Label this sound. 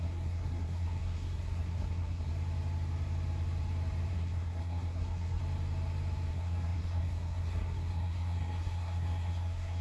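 subwoofer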